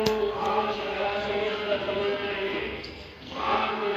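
Devotional chanting by voices singing long, held notes at a Vishnu temple; it fades briefly near the end, then resumes. A single sharp knock comes just after the start.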